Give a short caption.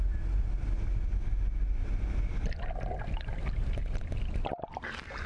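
Wind buffeting the microphone with a steady low rumble while the outrigger canoe sails.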